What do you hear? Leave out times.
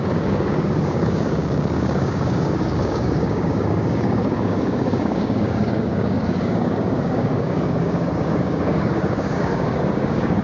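A formation of military attack helicopters flying low overhead, their rotors and turbines making a loud, steady roar.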